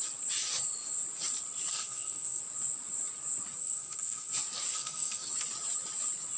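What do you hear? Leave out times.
A steady, high-pitched chorus of forest insects with a fast pulsing, over scattered crackles and knocks as a bundle of firewood sticks is handled and hoisted and feet shift on dry leaf litter.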